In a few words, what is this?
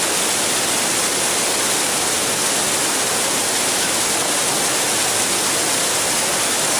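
river rapid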